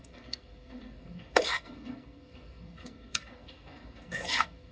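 Eating and utensil sounds: a short loud noisy burst about one and a half seconds in, a small click, then a longer scraping burst near the end as a metal spoon scoops rice from an aluminium pot. A steady low hum runs underneath.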